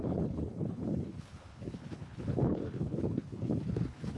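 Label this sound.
wind noise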